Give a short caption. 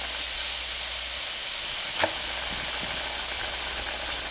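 Rotis sizzling on a flat steel griddle, a steady hiss.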